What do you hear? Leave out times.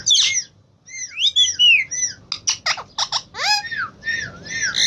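Indian ringneck parakeet chattering.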